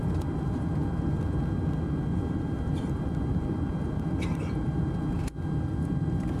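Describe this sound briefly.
Steady cabin noise of a Boeing 747SP on approach with flaps extended: the engines and the airflow over the wing make an even low rumble.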